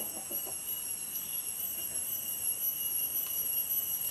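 Steady, high-pitched insect chorus: several shrill tones held at once without a break.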